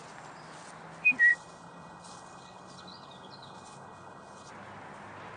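Two short, loud whistled notes about a second in, the second lower than the first. Faint bird chirps follow a little later.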